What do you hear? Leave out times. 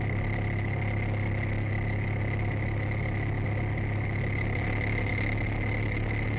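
Motorcycle engine running steadily at cruising speed, recorded from the rider's own bike, loud and unchanging, with a steady high whine above it.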